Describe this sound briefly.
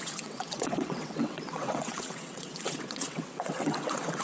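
Water splashing and lapping around an inflatable PVC boat, with irregular light knocks and clicks against the hull.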